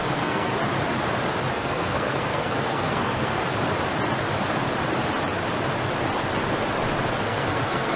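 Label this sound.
waterfall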